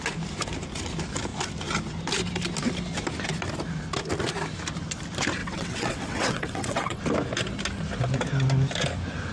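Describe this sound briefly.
A cardboard box being opened and a plastic weatherproof socket and its back box handled: scattered rustles, clicks and light knocks.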